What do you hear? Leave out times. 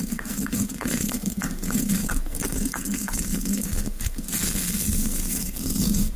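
A small lash and eyebrow brush scraping against and close to the microphone in quick, irregular bristly strokes and clicks, with a few short pauses.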